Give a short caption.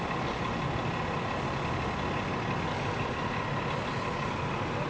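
A fire engine idling steadily with an even hum, mixed with water rushing out of a sheared-off fire hydrant as its flow is shut down.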